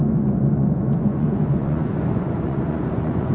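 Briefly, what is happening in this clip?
Steady drone of an Airbus A330-200 airliner cabin in cruise: engine and airflow noise.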